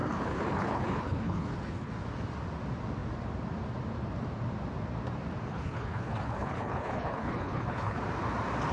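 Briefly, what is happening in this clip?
Steady city road traffic: car engines and tyre noise.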